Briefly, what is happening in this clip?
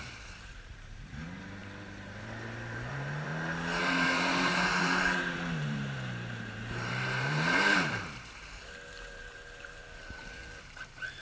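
Mercury outboard motor running, its engine speed rising and falling again and again in quick surges with a few longer steady stretches.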